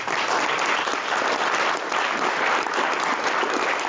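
Audience applauding, many people clapping together; it starts suddenly and keeps up steadily.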